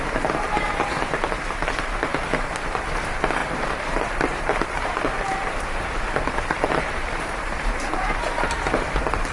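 Steady rain falling on leaves and ground, with many separate drops striking close by.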